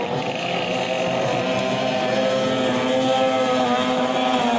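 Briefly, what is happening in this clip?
Several 15 hp outboard motors on racing longboats running flat out, their overlapping engine notes wavering slightly in pitch.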